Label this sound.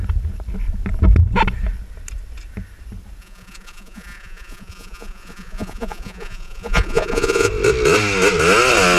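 ATV engine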